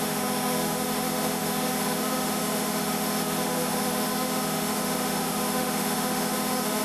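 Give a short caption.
DJI Phantom 2 quadcopter's motors and propellers droning steadily, heard from the camera on board.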